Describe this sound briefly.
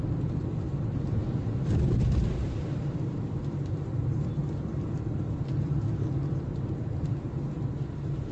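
Road noise inside a moving car on wet pavement: a steady low rumble of the engine and tyres.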